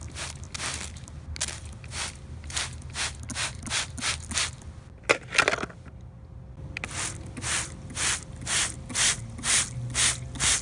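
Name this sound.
spray bottle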